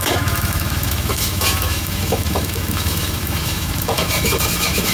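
Bánh xèo batter frying and sizzling in lard in thin aluminium pans. A metal utensil knocks against a pan once sharply just after the start, leaving it ringing, then taps and scrapes lightly a few more times.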